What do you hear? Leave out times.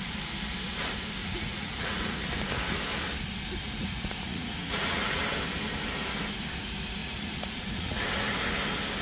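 LMS Black Five steam locomotive 44871 standing at a platform, hissing steam steadily over a low rumble.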